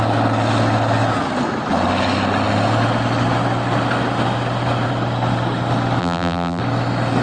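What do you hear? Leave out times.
Heavy machinery engines running steadily under a low hum.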